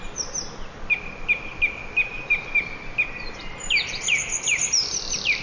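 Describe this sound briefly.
Songbirds singing and chirping.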